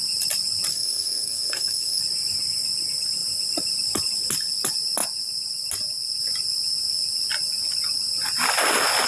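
Sharp, irregular knocks of wooden stakes being struck and driven into the ground, about nine blows, over steady chirping crickets. Near the end a rustling, scraping noise sets in.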